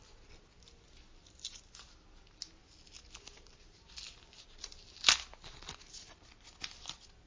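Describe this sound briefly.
Masking tape and paper being peeled off a plane part and crinkled in the hands.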